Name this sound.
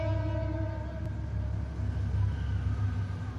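locomotive horn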